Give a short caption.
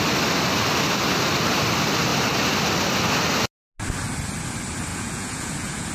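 Steady rushing of a muddy flash-flood torrent.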